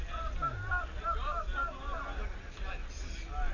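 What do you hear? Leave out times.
Indistinct chatter of several people talking at once, with a steady low wind rumble on the microphone underneath.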